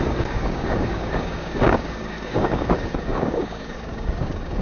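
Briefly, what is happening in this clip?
Helicopter rotor and turbine noise as the aircraft climbs away after take-off, a steady rumble that slowly fades. There are a few brief louder swells along the way.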